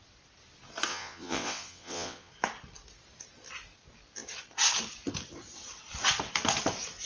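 Pages of a colouring book being flipped and the book handled: a run of irregular short paper rustles with a few sharp taps, starting about a second in.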